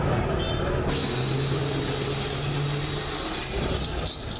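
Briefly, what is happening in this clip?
Steady background din from the surroundings.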